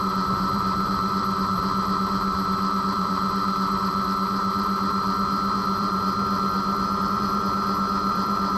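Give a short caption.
The twin motors and propellers of an RC airplane whine steadily in flight, heard close up from the plane's onboard camera.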